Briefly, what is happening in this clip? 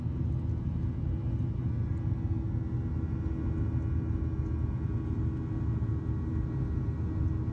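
Inside the cabin of a Boeing 737-800 climbing after takeoff: its CFM56-7B27E turbofan engines run steadily, a deep, even rumble with faint steady whining tones above it.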